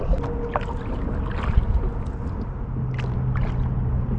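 Water gurgling and lapping against a canoe's hull close to the microphone, with a few sharp drips and small splashes. A low steady hum comes in about three seconds in.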